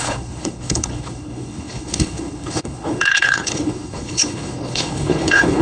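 Small clicks and metallic clinks of a Phillips screwdriver working on a bike trailer's metal frame while a reflector is unscrewed and taken off. The loudest is one ringing clink about three seconds in.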